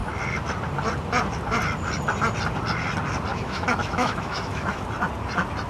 Ouseburn Farm, Ouseburn Rd, Newcastle upon Tyne, United Kingdom - Ducks at Ouseburn Farm
Walking Festival of Sound
13 October 2019
Ducks at Ouseburn Farm
mono recording (saved as Stereo file), DPA4060, Sound Devices MixPre6
Location: Ouseburn Farm
Ouseburn
Newcastle upon Tyne
54.975419, -1.590951
North East England, England, United Kingdom, 13 October 2019